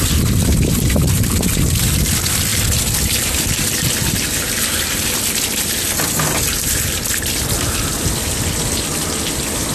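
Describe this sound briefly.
Garden hose spraying water over a pile of tumbled native copper pieces on a wire-mesh screen, the water splashing and trickling through the mesh with scattered small clicks.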